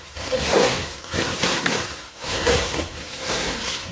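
Plastic courier mailer bag rustling and crinkling in irregular bursts as items are pulled out of it.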